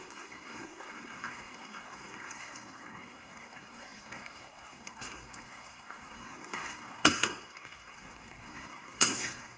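A metal ladle stirring pancit noodles and vegetables in a stainless-steel wok, over a faint steady cooking hiss from the hot pan. In the second half the ladle knocks sharply against the pan about six times.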